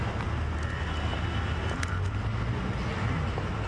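Steady low rumble of city street traffic, with a single sharp click about two seconds in.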